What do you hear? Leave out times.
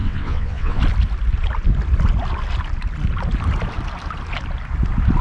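Water splashing and trickling from a sea kayak being paddled along, with a low rumble of wind on the microphone.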